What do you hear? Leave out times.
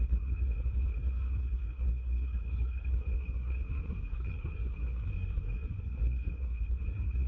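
Motorcycle riding at low speed.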